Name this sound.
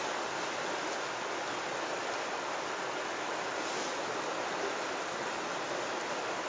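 river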